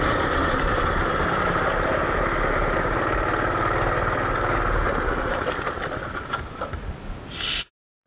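Small engine of a motorised trike running as it slows, its sound fading gradually over the last few seconds. A few light clicks follow, then the sound cuts out abruptly near the end.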